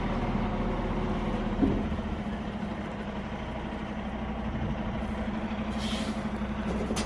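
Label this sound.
truck engine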